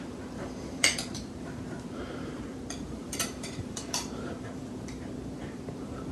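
A few faint, sharp clicks and taps from a knife cutting a flour tortilla around an upturned drinking glass on a countertop, the loudest about a second in.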